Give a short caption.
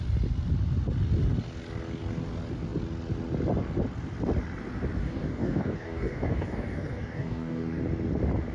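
A small propeller airplane flying overhead, its engine and propeller droning steadily with a set of even tones.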